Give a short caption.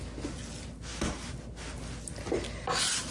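Hands pressing and folding soft panettone dough on a worktop to degas it and give it strength.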